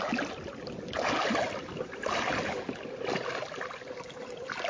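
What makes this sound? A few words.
wading footsteps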